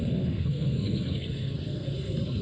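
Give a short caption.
Outdoor ambience: small birds give short, faint high chirps a few times over a steady low rumble.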